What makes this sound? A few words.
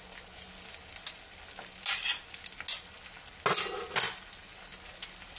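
frying pan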